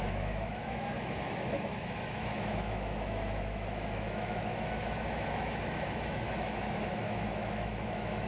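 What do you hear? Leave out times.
Duramax diesel pulling truck's engine running loud and steady, heard from inside the cab.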